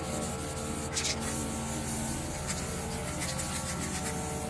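Aerosol spray-paint can giving a short hissing burst about a second in, followed by a few faint, brief spritzes.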